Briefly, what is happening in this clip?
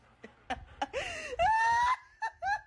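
A person laughing in repeated short bursts.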